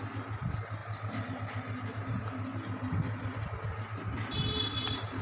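A steady low hum from a running motor, with a few faint clicks and a brief high ringing sound near the end.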